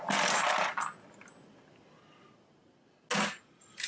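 Spent .45 brass pistol cases rattling and clinking together in a hard-plastic shell sorter as it is shaken, for just under a second. A single short clatter of brass follows near the end.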